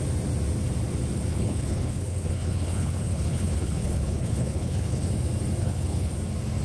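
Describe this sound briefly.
Single-engine propeller airplane in flight, heard from inside the cockpit: the engine and propeller make a steady, loud drone.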